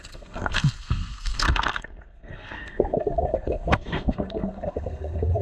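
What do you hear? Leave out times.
Water heard underwater: muffled gurgling and rushing that swells and fades, broken by many irregular knocks and clicks.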